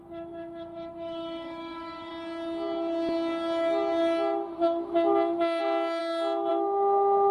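Indian Railways WAP-7 electric locomotive's multi-tone horn, sounded long as the train approaches and growing louder. In the middle of the blast one tone is broken into several short toots, then the horn is held steady again.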